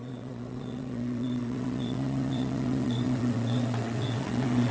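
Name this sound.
car engine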